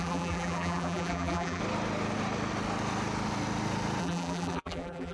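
A fire engine's diesel engine running steadily at close range, with a hiss over it. It cuts off abruptly near the end.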